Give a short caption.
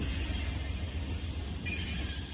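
Amtrak passenger train rolling slowly past into a station stop.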